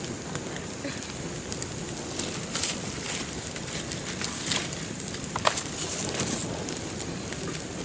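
Open wood fire burning with a steady hiss and scattered sharp crackles and pops.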